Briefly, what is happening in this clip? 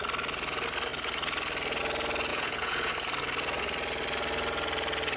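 Scroll saw running steadily, its fine blade stroking rapidly up and down as it cuts curving lines through a thin wooden jigsaw puzzle panel.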